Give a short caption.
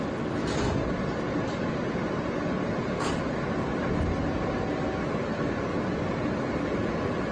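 R160A subway car heard from inside while riding.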